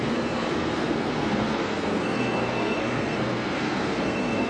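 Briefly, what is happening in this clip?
Asahi AP-128L automatic die-cutting press running: a continuous mechanical clatter and rumble from the press and its suction sheet feeder.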